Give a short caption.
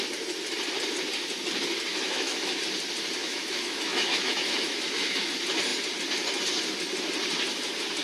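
Passenger train running along the track, heard from inside the driver's cab: a steady rumble with occasional knocks from the rails.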